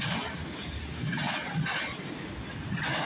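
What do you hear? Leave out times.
Freight train cars rolling past, their wheels clacking over rail joints in quick repeating strikes over a steady low rumble.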